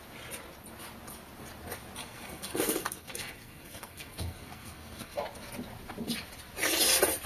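Eating by hand: soft chewing and mouth noises, fingers squishing through watery rice and fish curry, and light clicks on steel bowls, with a louder rushing sound about six and a half seconds in.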